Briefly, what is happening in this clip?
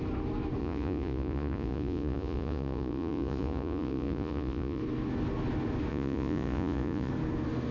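Speedboat engine running steadily at speed, with the continuous rush of water and spray off the hull.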